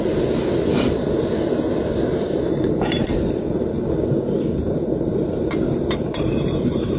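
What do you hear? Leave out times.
Gas canister camping stove burning with a steady low rushing roar.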